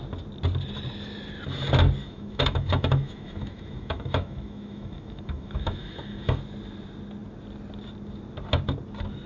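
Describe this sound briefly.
Hands handling an opened car DVD entertainment unit on a wooden table, working a flat ribbon cable into its metal-and-plastic housing: irregular clicks, taps and knocks with soft rubbing between them, a few louder knocks scattered through.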